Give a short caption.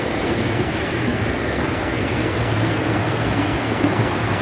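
Mountain stream and waterfall rushing steadily over rocks.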